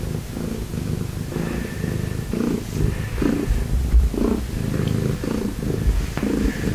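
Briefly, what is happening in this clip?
Long-haired tabby cat purring softly while being stroked.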